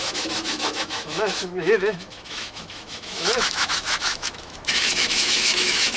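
Green abrasive scouring pad scrubbed quickly back and forth over the painted steel of a narrowboat's stern deck, keying the old paint so the undercoat primer will stick. Rasping strokes, loudest near the end.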